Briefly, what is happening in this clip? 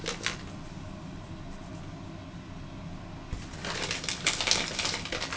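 A couple of short clicks.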